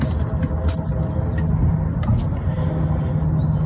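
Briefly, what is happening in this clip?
A steady low rumble with a few faint, sharp clicks scattered through it.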